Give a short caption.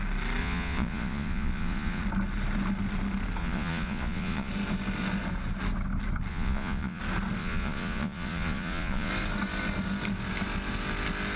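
Modified garden tractor engine running hard at high revs under load during a pull, heard close up from an onboard camera on the tractor.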